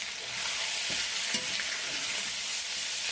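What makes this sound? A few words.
frying chicken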